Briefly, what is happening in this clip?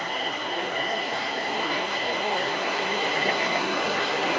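Pittsburgh light rail train pulling into an underground station, its running noise growing steadily louder as it nears.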